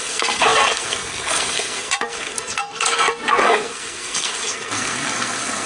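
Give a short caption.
Chicken pieces frying in a large metal pot, stirred with a metal ladle that scrapes the pot in short, irregular strokes with a faint metallic ring.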